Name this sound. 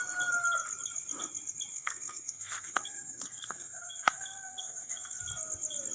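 rooster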